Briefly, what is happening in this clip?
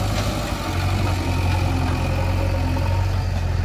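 JCB backhoe loader's diesel engine running steadily while the machine works a pile of dirt and stones, with a deep, even hum.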